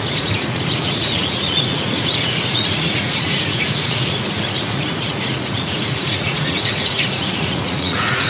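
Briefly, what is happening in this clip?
Rushing water of a snow-banked cascading waterfall under a continuous chorus of small birds chirping.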